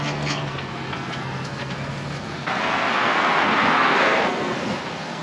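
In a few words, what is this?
vehicle engine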